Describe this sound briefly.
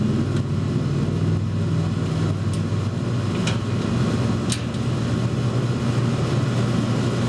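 Steady mechanical hum with a strong low tone, broken by a few sharp clicks as a screwdriver drives the access-panel screws back into the air conditioner's sheet-metal cover.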